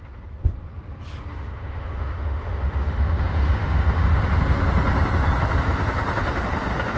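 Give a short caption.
Amtrak California Zephyr passenger train passing close by: a low rumble builds as the GE Genesis diesel locomotives go past.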